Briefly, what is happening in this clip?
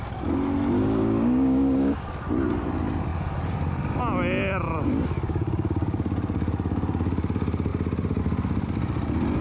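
Beta 200 RR's two-stroke engine being ridden at low speed, its pitch rising and falling over and over with the throttle.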